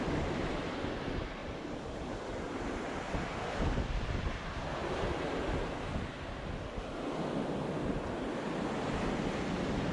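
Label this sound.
surf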